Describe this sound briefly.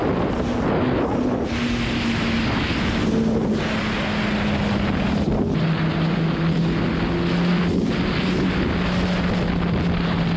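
Suzuki Hayabusa's inline-four engine under way, its note sinking slowly.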